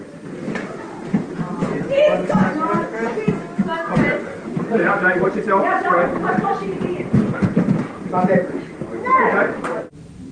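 Indistinct voices of people talking, with a sharp knock about four seconds in.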